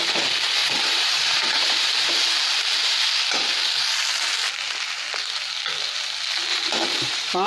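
Sliced okra sizzling in oil in a kadai, stirred with a metal spoon that scrapes and clicks against the pan now and then. The sizzle eases off about four and a half seconds in.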